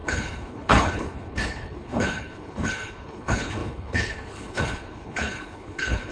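Phone metronome app beeping at an even step-test beat, about 1.6 beeps a second, with feet thudding as a person steps up and down onto a chair in time with it.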